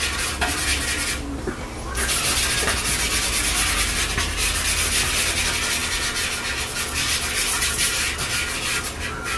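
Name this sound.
charcoal drawing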